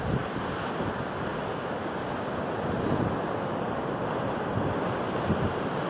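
Heavy storm surf breaking and washing ashore, a steady rush of churning water, with wind gusting on the microphone.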